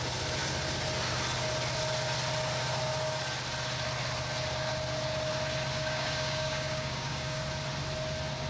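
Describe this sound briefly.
Train running on the line: a steady low diesel-locomotive rumble with a continuous whine on top.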